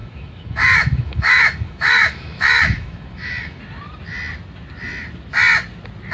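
A crow cawing: about ten short, harsh caws. The first four are loud, the next three fainter, and the last three loud again.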